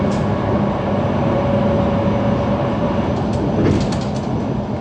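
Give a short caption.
Inside an ER9T electric multiple unit running at speed: a steady rumble of wheels on rail with a faint whine through it and a couple of brief clicks.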